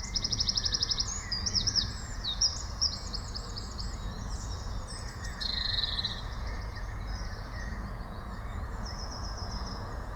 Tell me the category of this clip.
Soundscapes > Nature